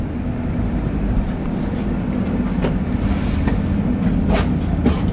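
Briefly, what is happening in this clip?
Cabin noise of a BYD electric bus under way: a steady low rumble and hum, with scattered clicks and rattles.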